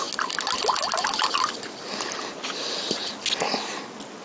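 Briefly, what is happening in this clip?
Blue drink-mix liquid sloshing in a glass as it is stirred up.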